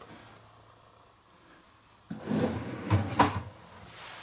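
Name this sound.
drawer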